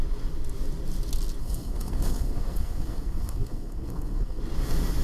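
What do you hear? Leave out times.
Blizzard wind at around 120 km/h buffeting the microphone with a heavy, steady rumble.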